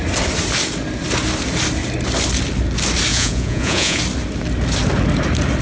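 Footsteps on sand and dry fallen leaves, about two steps a second, over a low steady rumble.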